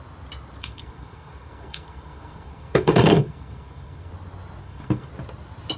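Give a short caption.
Handling noise while a steamed eco-print bundle of wool blanket and scarf is opened: scattered knocks and a few sharp clicks.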